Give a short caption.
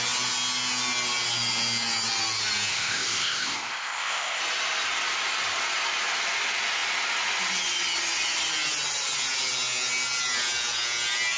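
Angle grinder cutting through a school bus's steel side panel: a continuous loud grinding hiss, the motor's whine sagging and rising as the disc bites.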